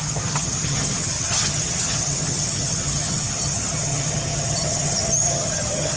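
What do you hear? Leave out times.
Outdoor ambience: a steady low hum under a steady high drone.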